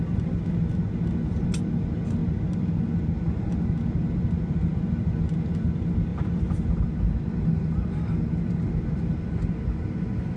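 Cabin noise of a jet airliner taxiing after landing: a steady low rumble from the idling engines and the rolling aircraft, with a faint click about one and a half seconds in.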